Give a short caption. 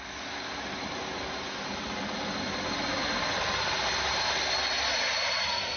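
Class 156 diesel multiple unit passing close by along the platform: its underfloor Cummins diesel engines run with a steady drone and a high whine over the rumble of the wheels.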